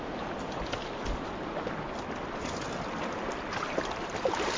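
Steady rushing of a large, fast-flowing river, with a few faint clicks over it.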